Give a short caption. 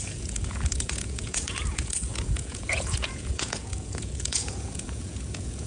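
Campfire crackling, with sharp irregular pops over a faint steady low rumble.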